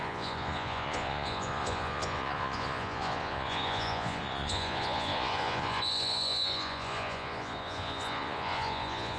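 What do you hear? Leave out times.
Volleyball tournament hall din: voices of players and spectators echoing in a large hall, with balls being struck and bouncing.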